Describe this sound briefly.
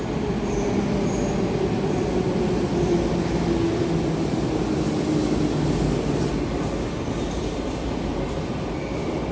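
The Sinergiya-1 diagnostic metro train pulling into the station, its rumble growing louder as it approaches. A humming tone falls slowly in pitch as the train slows, with some wheel squeal.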